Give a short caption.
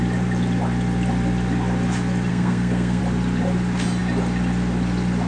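Aquarium filter and pump running: a steady low electrical hum with water trickling and pouring into the tank.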